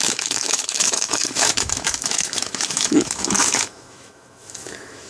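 Foil wrapper of a Pokémon trading card booster pack crinkling and tearing as it is ripped open, a dense crackle that stops about three and a half seconds in.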